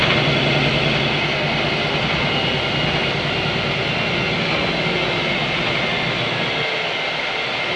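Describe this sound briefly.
Cabin sound of a city bus running, from its Cummins ISB6.7 diesel engine with Voith automatic gearbox.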